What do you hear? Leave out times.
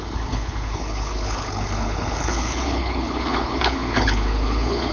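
Diesel engine of a Hyundai Robex 1300W wheeled excavator running steadily under load while the boom lifts and swings a full bucket of soil.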